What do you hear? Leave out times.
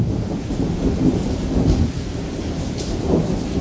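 Thunderstorm with heavy rain falling steadily while thunder rumbles almost without pause.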